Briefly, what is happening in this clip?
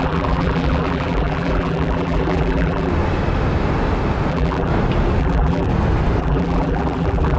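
Busy city road traffic heard from a bicycle riding among it: a steady wash of engine and tyre noise with a low rumble throughout.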